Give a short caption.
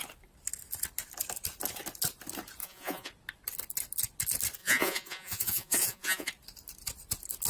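A small flat steel blade carving into a bar of dry soap: repeated crunchy scraping and crackling cuts in short, irregular bursts with brief pauses between strokes.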